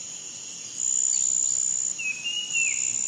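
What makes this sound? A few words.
cicada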